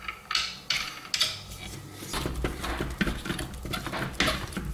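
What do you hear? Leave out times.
Small metal clicks and clinks from a watchmaker's case press and its brass dies as a watch case is seated and pressed.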